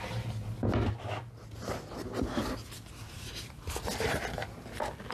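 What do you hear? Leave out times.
A cardboard album box and its photobook being handled: scattered taps, knocks and paper rustling as the box is opened and the book and card inserts are slid out.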